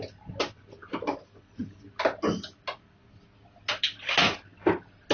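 Irregular clicks, rustles and knocks of gaming-chair parts being handled: a paper instruction sheet being folded, then the plastic five-star base and casters knocking. The loudest knock comes about four seconds in.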